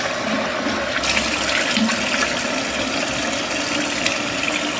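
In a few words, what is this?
water tap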